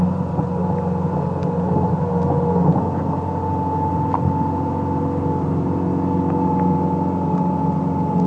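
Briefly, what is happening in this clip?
Bobcat S160 skid-steer loader's diesel engine running steadily as it pushes snow and manoeuvres, with a few faint knocks.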